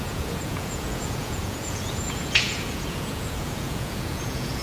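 Outdoor ambience by a lake: a steady low rumble of background noise, faint high chirps, a single short click about two and a half seconds in and another sharp tap near the end.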